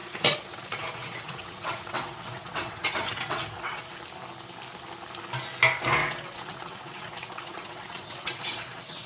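Metal spatula scraping and knocking against a metal kadai as fried fish pieces are stirred into a simmering curry, over a steady bubbling hiss from the pot. The clatter comes in short bunches, loudest right at the start, around two and a half to three and a half seconds in and again about five and a half seconds in.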